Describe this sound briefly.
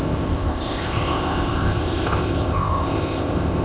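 JCB 3DX backhoe loader's diesel engine running steadily as the backhoe arm digs and swings soil, its note swelling a few times under hydraulic load.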